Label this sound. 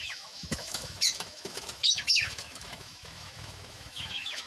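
lovebird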